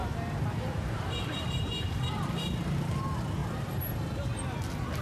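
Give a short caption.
Crowd chatter over a steady low rumble.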